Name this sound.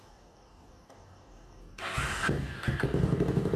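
scooter engine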